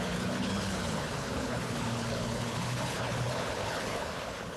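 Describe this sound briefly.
Jeep Grand Cherokee WJ's engine revving up and down several times as it ploughs through a deep mud puddle, with water sloshing and splashing around the vehicle.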